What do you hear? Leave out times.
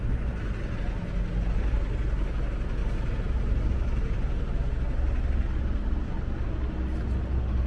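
Outdoor street ambience: a steady low rumble with indistinct voices of passers-by.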